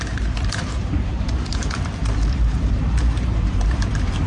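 Steady low street-traffic rumble with many small, irregular clicks and crackles from eating a paper-wrapped burrito: paper crinkling and chewing close to the microphone.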